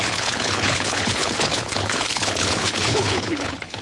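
Green slime pouring down onto a girl's head and splattering, a dense crackling splash that holds steady and dies away near the end.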